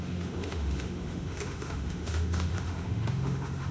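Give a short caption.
Rabbits biting and chewing a fresh red chili pepper: a scatter of small, crisp crunches and teeth clicks at an uneven pace, one louder crunch late on, over a steady low hum.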